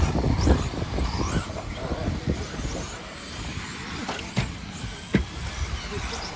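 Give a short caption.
Several electric off-road RC buggies racing on a dirt track: motor whine rising and falling, with a few sharp knocks along the way.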